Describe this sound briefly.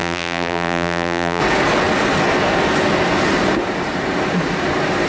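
A train running past on the rails: a loud, steady rolling noise with a few faint clicks.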